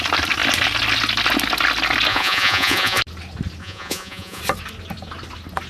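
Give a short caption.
Hot oil sizzling in a wok as kaffir lime leaves fry and a spatula stirs.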